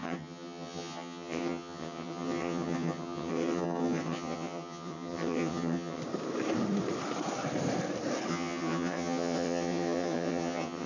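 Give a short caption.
Skateboard wheels rolling over pavement in a continuous rumble that swells and fades.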